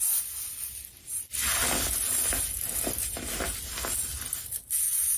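Compacted baking soda chunks crunching and crumbling as a hand squeezes them against a metal wire-mesh sieve. There are sharp crackles near the start, then a steadier gritty crunching from about one and a half seconds in.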